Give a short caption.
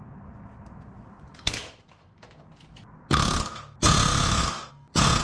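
Pneumatic rivet gun driving solid rivets into an aircraft wing's main spar. It goes in bursts of rapid hammering.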